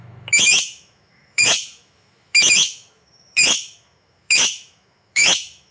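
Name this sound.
lovebird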